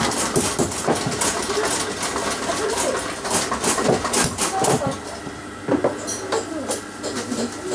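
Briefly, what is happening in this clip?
Leather-workshop background noise: scattered clicks and knocks of work at the benches, with faint voices in the room.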